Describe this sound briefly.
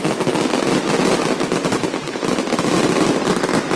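Aerial fireworks display: a rapid, dense barrage of bangs and crackles as shells burst overhead.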